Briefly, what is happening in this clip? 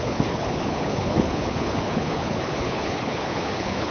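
Ocean surf breaking on a sandy beach.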